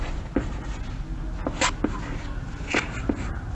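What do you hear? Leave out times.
Chalk writing on a chalkboard: a string of faint, irregular taps and short scratches as the letters are formed.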